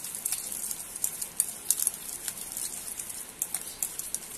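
Wire whisk beating thick hung curd in a glass bowl: irregular light clicks and scrapes of the metal tines against the glass.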